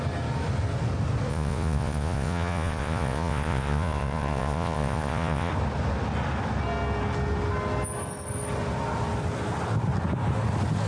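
Church bells ringing, several strikes at irregular moments that each hang and fade, over steady, louder road traffic of cars and trucks.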